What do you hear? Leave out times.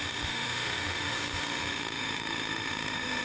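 Racing kart engine heard from on board at race speed, its pitch rising and falling several times as the driver gets on and off the throttle through the turns of a dirt oval.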